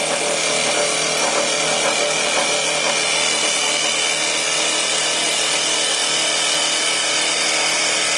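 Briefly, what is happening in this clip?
Automatic CNC wood lathe running, its air-cooled spindle giving a steady whine over the continuous noise of the cutter shaping a turning wooden blank.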